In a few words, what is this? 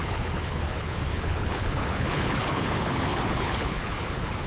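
noise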